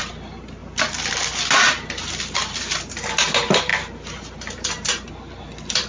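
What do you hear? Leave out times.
Irregular clattering of a metal tray and rustling of its paper lining as gloved hands knead and fold a lump of hot, softened plastic from melted grocery bags.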